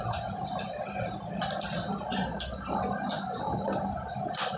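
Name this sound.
workshop machinery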